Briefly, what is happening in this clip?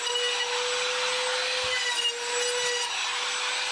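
Electric sander running steadily against a pine panel: a constant motor whine over a rough rubbing hiss of abrasive on wood.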